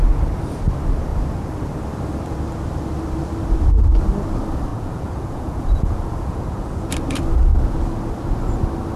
Socerb, Slovenia
Soundscape viewing the town